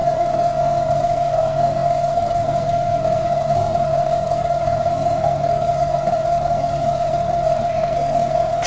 Geležinkelio g., Vilnius, Lithuania - LED information board hum
Resonant hum of an LED board in a subterranean passage underneath Vilnius train station. Recorded from a point-blank distance with ZOOM H5.
Vilniaus apskritis, Lietuva, 30 January